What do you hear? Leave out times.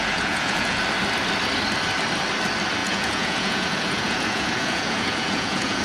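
OO gauge model freight train of hopper wagons rolling along garden track, a steady rumbling clatter of small wheels on the rails.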